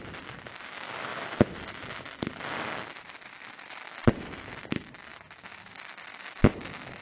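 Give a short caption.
Aerial fireworks going off.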